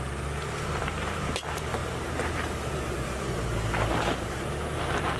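Jeep Wrangler's engine running with a steady low drone, with scattered knocks and clinks over it, the sharpest about one and a half seconds in.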